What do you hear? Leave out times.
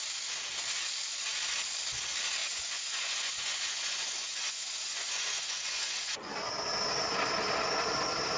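Oxy-fuel cutting torch hissing steadily as it cuts through sheet steel.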